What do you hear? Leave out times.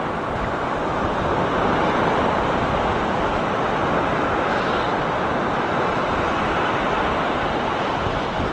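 Sea waves breaking and shallow foamy surf washing up a beach: a steady rushing, with the low rumble of wind buffeting the microphone.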